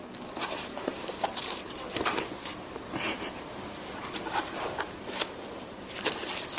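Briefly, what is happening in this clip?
Bengal cat scrabbling about inside a cardboard shoe box: irregular light scratches, taps and rustles of paws and claws on cardboard.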